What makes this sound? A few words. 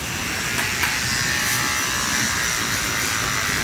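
hair clipper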